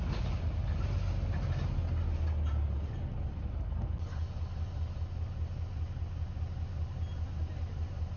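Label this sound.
bus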